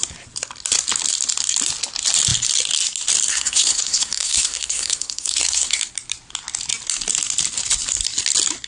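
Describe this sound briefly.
Clear plastic shrink wrap being torn and peeled off a Pokéball tin and crumpled.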